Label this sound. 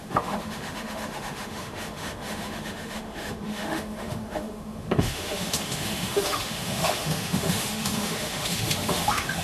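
water tap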